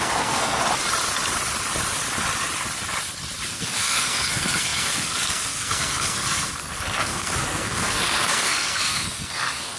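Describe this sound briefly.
Skis hissing and scraping over groomed snow, swelling and fading with each turn, with wind rushing over the microphone.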